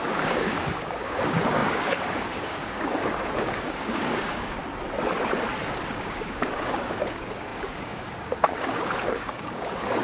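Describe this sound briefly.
Recorded sea sound of ocean waves.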